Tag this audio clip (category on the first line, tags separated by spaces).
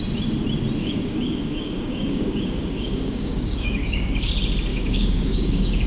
Soundscapes > Nature
Dendrophone field-recording modified-soundscape soundscape alice-holt-forest raspberry-pi artistic-intervention weather-data phenological-recording natural-soundscape sound-installation data-to-sound nature